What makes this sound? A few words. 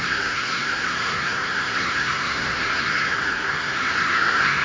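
traffic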